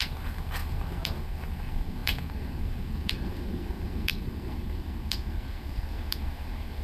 a small electrocution of a tree - KODAMA document
electric sparks between an electric fence and a tree in two different locations.
recorded during the KODAMA residency at La Pommerie September 2009.
Saint-Setiers, France, 20 October 2009, ~14:00